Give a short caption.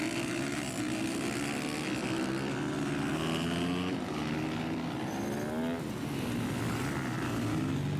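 Several supermoto motorcycle engines running hard, overlapping, their pitch climbing and dropping again and again as the riders rev and shift.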